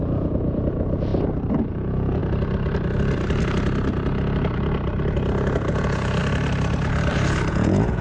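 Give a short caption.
Husqvarna 125 cc dirt bike engine revving as it is ridden.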